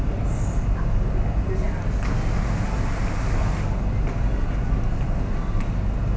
Coimbra, Rua do Corpo de Deus
a seamstress working machine listening to the radio